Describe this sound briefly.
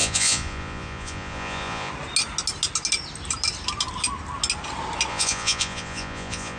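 Orange juice pouring from a carton into a plastic cup. Later comes a run of light clinks and taps as a metal spoon stirs in the cup.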